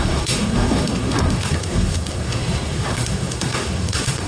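Wood fire crackling in a fireplace: a low steady background with sharp, irregular pops and snaps, several coming close together near the end.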